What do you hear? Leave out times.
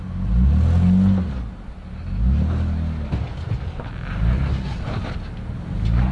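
Jeep Wrangler engine revving in repeated bursts, rising and falling, as the Jeep crawls up over boulders, with a few sharp knocks.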